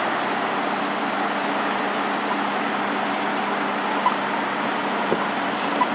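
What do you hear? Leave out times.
A G:link light rail tram running along curved street track, growing louder as it approaches, with a steady high squeal over the running noise.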